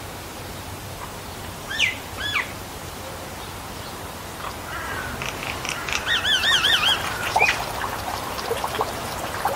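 Songbirds calling: two quick gliding whistled notes about one and a half seconds in, then a louder run of wavering, warbled notes around the middle, and scattered short notes near the end.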